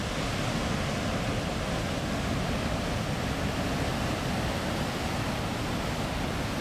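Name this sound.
ocean surf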